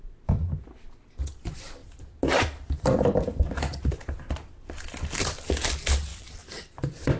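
Plastic shrink wrap being torn off a box of trading cards and crumpled in the hands: a long run of crackling and tearing with many sharp ticks, thickest in the second half, and one loud sharp click near the end.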